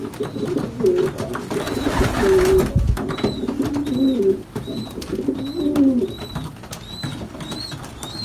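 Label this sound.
pigeon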